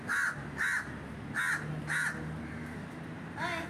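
A crow cawing: four loud, harsh caws in two pairs over the first two seconds or so, then a fifth, different call near the end.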